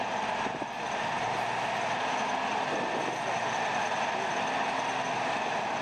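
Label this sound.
tractor engine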